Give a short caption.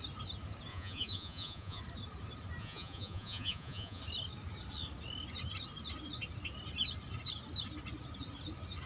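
Steady high-pitched drone of insects, with many short bird chirps scattered through it.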